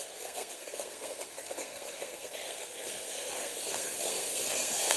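Runners' footsteps crunching on loose gravel under a steady hiss that slowly grows louder, with one sharp click near the end.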